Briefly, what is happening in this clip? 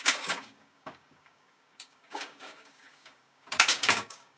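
A cat leaping at a computer tower case.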